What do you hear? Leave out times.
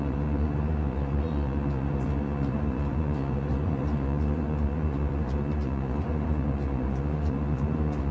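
Steady drone of an airliner in cruise heard from inside the passenger cabin: engine and airflow noise, even and unbroken, with a deep low end and a few faint steady tones.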